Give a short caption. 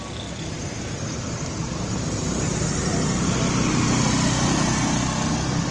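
Road traffic noise.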